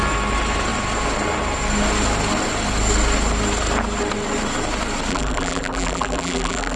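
Boeing CH-47 Chinook tandem-rotor helicopter hovering, its rotors and turbines making a steady, deep rotor noise.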